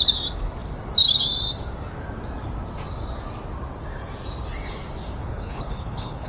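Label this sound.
bird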